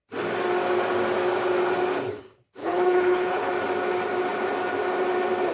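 Electric stick blender running in a plastic beaker of liquid soap mixture, mixing in the just-added liquid soap. It runs steadily for about two seconds, stops briefly, then runs again for about three seconds.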